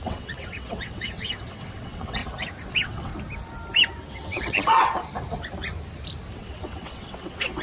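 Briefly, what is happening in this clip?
Domestic goose and its goslings calling in scattered bursts of short high calls.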